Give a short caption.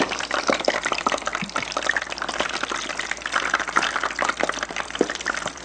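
Hot oil crackling and sputtering in a small tabletop deep fryer: a dense, steady run of irregular little pops.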